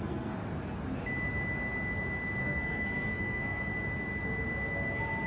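Steady background noise of a Shinkansen station platform. A thin, steady high-pitched tone starts about a second in and holds unchanged.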